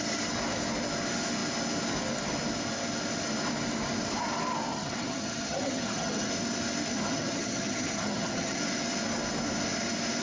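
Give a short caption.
CNC milling machine cutting a metal workpiece with an end mill under flood coolant: a steady spindle whine and cutting noise over the hiss of the coolant spray.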